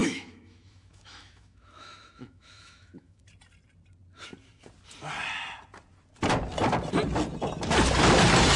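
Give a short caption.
Wine jars being smashed: a few sharp knocks.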